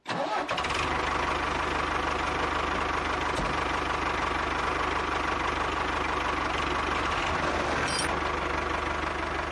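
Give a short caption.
Tractor engine sound for a toy tractor.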